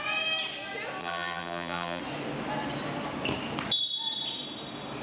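Players' and spectators' voices echoing in a gymnasium, with a few sharp thumps of a volleyball on the court floor about three and a half seconds in, followed by a thin steady high tone.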